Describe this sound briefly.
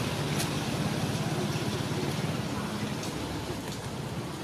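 Steady low rumble of motor traffic.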